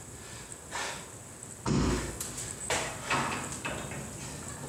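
A heavy thud about two seconds in and a few lighter knocks before and after it: dumbbells meeting the gym floor during a dumbbell man maker.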